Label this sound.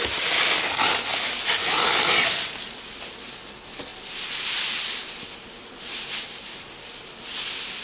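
paper filler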